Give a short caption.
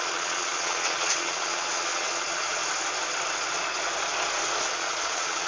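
LiAZ-5256.25 city bus's diesel engine running steadily, heard from inside the passenger cabin.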